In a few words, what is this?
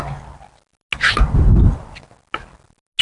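pickleball paddle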